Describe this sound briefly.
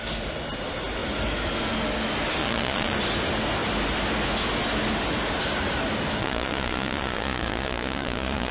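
Metro train running past the platform at close range.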